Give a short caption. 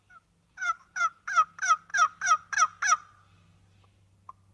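Turkey yelping.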